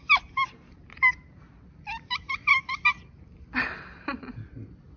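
Two domestic cats chattering at a crow: quick runs of short, high chirps, with a run of about seven together around the middle. A rougher, noisier call comes near the end. This chattering is the excited prey call cats make when watching a bird they can't reach.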